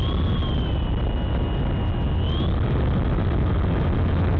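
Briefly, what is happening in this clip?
Radio-controlled Super Cub floatplane's motor and propeller heard from on board while it taxis on water.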